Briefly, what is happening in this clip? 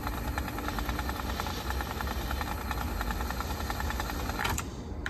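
Aiwa AD-F990 cassette deck winding its test tape: a steady whir with rapid, regular ticking from the transport.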